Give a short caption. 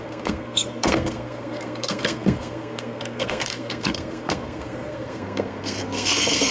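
Cordless drill boring through aluminium angle.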